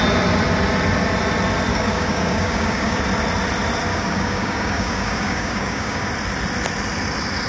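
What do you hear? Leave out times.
Boeing 757 jet engines at climb-out power as the airliner flies away.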